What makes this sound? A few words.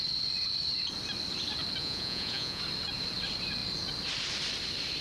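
insects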